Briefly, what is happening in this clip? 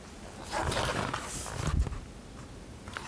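Soft rustles and light clicks of a hardback picture book being held and turned in the hands.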